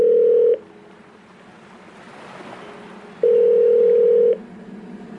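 Telephone line tones in the soundtrack. A steady mid-pitched tone sounds for about a second at the start and again a few seconds later, with a hiss between them. Near the end comes the first, lowest note of the rising three-note special information tone that a phone network plays before a 'number not reachable' message.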